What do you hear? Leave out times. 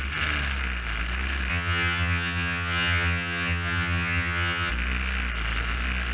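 Superkart engine heard from on board while lapping, its pitch rising and falling repeatedly with throttle, over wind rush.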